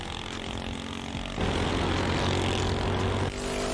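Engine of a motorized wheelie-bin racer running as it drives down a drag strip. There is a steady engine note, with a louder, rougher stretch from about one and a half seconds in until shortly before the end.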